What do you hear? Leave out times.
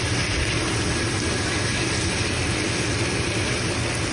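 Green beans, bacon and mushrooms sizzling steadily in a hot cast iron skillet as they are stirred with a silicone spatula.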